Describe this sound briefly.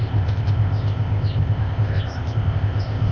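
LDH diesel-hydraulic locomotive's Caterpillar diesel engine running at a distance, a steady low rumble that grows slowly louder as the locomotive draws nearer. Small birds chirp over it throughout.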